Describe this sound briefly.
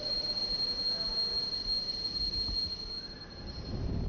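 Altar bell rung without a break through the elevation of the consecrated host, marking the consecration: a steady, high, unchanging ring that stops shortly before the host is lowered.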